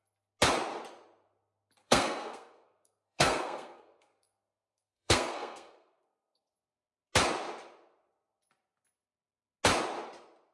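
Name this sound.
pistol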